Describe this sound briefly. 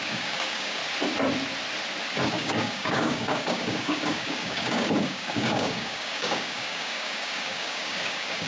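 Irregular metal knocks and clunks as the front strut assembly of a 1981 Mazda RX-7 is worked into place over the lower ball joint, over a steady background hiss.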